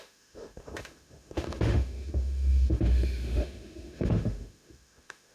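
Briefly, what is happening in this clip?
Objects being handled and set down: rustling and rubbing.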